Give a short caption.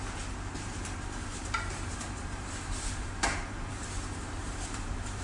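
Snooker shot: the tip of the cue strikes the cue ball with a light click, and a moment later the cue ball hits a red with a sharp, loud clack.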